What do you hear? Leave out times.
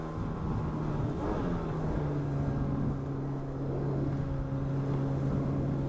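A 1999 Sea-Doo GTX Limited's 951 cc two-stroke twin runs hard under way on the water.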